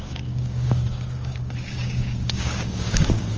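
A baitcasting rod and reel being handled and cast: a few sharp clicks and short swishes, the loudest about two and a half seconds in, over a steady low hum.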